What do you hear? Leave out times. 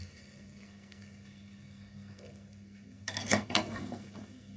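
A metal spoon stirring rice, moong dal and vegetables in an aluminium pot, scraping and clattering against the pot in rapid strokes over a low frying sizzle.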